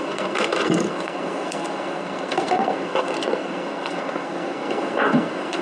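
Scattered clicks and knocks of hand tools being moved about in a cluttered tool drawer, with a louder knock about five seconds in.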